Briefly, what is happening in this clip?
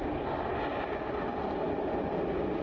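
F-16 fighter jet and Apache helicopter flying past together in a low flyby.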